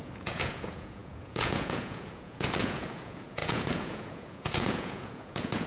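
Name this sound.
fireworks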